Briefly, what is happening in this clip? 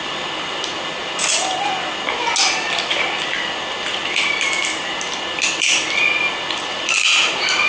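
Scattered small clicks and taps of a metal fork picking meat out of a cooked crab's shell.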